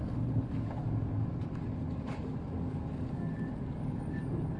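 Hino 2DG-HX9JLCE (Hino Poncho) city bus's diesel engine running with a steady low hum, heard from inside the bus, with a few faint clicks and rattles.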